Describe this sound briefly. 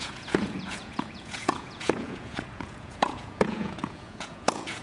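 Tennis rally against a practice backboard on concrete.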